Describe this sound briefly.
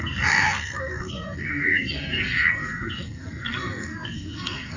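Birds calling faintly: many short chirps throughout.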